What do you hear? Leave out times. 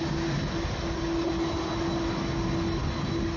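Jet engines of a twin-engine widebody airliner running as it rolls along the runway after landing. The noise is loud and steady.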